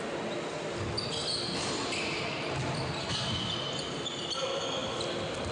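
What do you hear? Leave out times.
Basketball bouncing on the sports-hall court during play.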